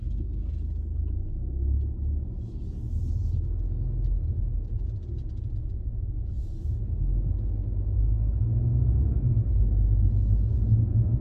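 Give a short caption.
Car driving on a motorway.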